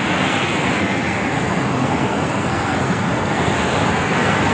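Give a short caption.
Steady road traffic noise from a busy multi-lane city street.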